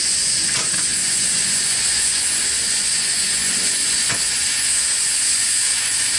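Steam boiler's pop-off safety valve blowing off in a steady hiss: the boiler has reached the valve's lifting pressure, a little above 80 PSI.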